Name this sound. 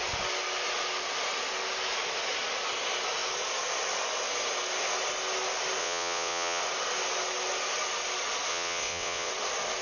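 electric motor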